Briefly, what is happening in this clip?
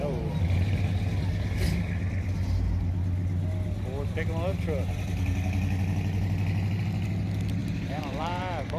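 Classic car engines running at low speed as cars roll out of a lot.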